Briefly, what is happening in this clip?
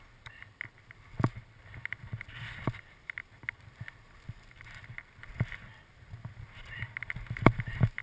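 Skis turning down a steep snow slope, heard from a helmet-mounted GoPro: a rushing hiss of the skis over the snow, irregular knocks and clicks, and wind rumbling on the microphone.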